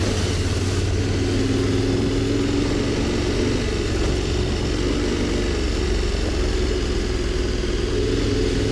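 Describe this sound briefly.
Adventure motorcycle engine running steadily as the bike rides along a dirt track.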